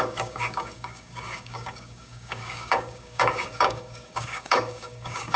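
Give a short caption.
A 3/16 ball-end hex driver turning a screw in a metal antenna clamp as it is tightened: scattered light metal clicks and scraping, in spells with short pauses.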